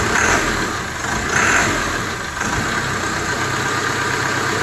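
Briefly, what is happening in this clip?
Dodge S56 minibus's diesel engine idling steadily on its first run after a rebuild and fuel pump overhaul, with a few brief louder bursts along the way.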